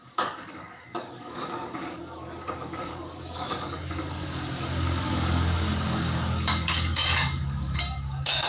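Metal ladle scraping and clinking against a pan of coconut milk on a gas stove, over a low hum that grows louder through the middle. Several louder metal clatters come near the end.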